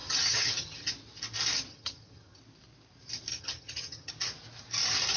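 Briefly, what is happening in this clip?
Scratchy rustling and scraping from things being handled and moved right next to the microphone, in two stretches with a quieter pause between them.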